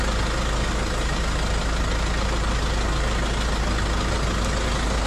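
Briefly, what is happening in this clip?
Underbody noise of a moving vehicle: engine, drivetrain and tyres with a deep rumble, heard from beneath the chassis.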